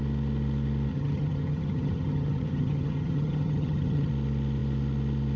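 Kubota D722 three-cylinder diesel engine of a 1.2-ton mini excavator running steadily under throttle while its hydraulics pull the boom up against a ground anchor during a lifting-capacity test.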